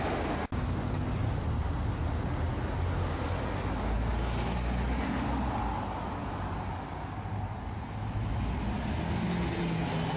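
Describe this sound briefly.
Road traffic on a village street: a steady low rumble of passing vehicles, with a few cars swelling up and going by.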